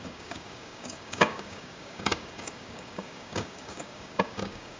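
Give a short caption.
Close handling of an old pair of steel pincers.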